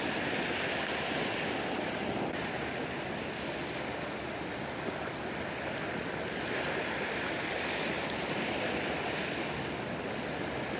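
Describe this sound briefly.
Small waves washing onto a shingle shore.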